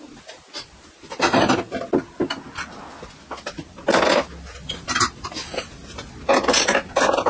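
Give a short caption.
Ratchet wrench working the fasteners that hold the Ultima RS kit car's body centre section: a few separate knocks and clicks.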